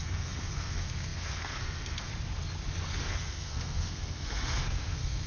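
Wind buffeting the microphone as a steady low rumble, with short scratchy rustles now and then as a toddler scoops and tosses sand by hand.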